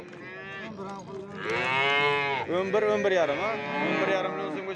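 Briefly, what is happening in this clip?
Cattle mooing repeatedly: about five drawn-out, arching calls.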